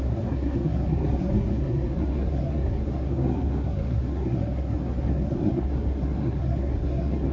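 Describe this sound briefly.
Iarnród Éireann 201 Class diesel locomotive no. 234, with its EMD 12-710 two-stroke V12 engine, running steadily: a continuous low rumble with a steady hum, heard from on board the train.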